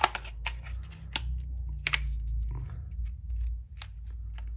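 Hard plastic clicking and knocking as a Taser X26 is pushed and worked into a Blade-Tech polymer holster, a string of irregular sharp clicks over a low rumble of handling.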